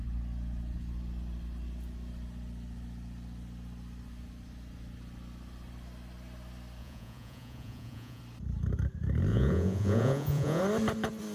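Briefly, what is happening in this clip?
Turbocharged Toyota Yaris 1.5 with the 1NZ-FE four-cylinder and a K04 turbocharger, idling steadily.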